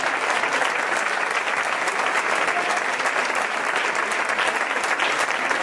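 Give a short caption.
Steady, dense applause from the audience, with the performers on stage clapping along.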